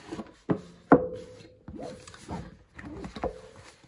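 A cardboard slide-out tarot deck box being slid open and handled: a few sharp taps and knocks, the strongest about a second in, with card stock rubbing and sliding between them.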